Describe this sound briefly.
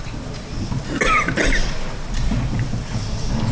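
Audience members in a lecture hall murmuring quietly and coughing.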